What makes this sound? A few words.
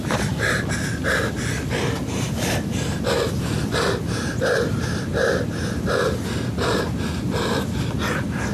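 breathing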